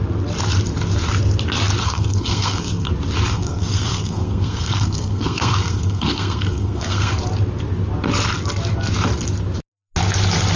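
Hands squishing and kneading a thick ground masoor dal batter with sliced onions in a bowl: faint, irregular wet squishes and rustles. Near the end, after a brief break, oil sizzles steadily as dal pakoras deep-fry in a kadai.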